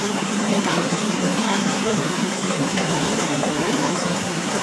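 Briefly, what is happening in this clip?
Steady, even rush of flowing river water.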